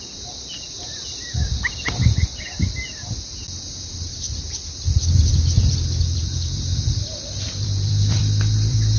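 Steady high-pitched insect buzz with a few faint short bird chirps between about a half and three and a half seconds in. A low steady hum comes in a little past halfway.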